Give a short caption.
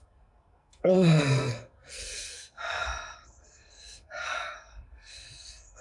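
A woman breathing hard through her open mouth in short, airy breaths, drawing in air to cool a tongue burning from Carolina Reaper peppers, like a dog panting. Five moaning out-breaths fall in pitch.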